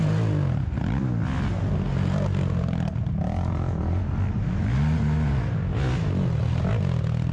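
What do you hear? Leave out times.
Racing ATV engines revving up and down, with overlapping engine notes rising and falling.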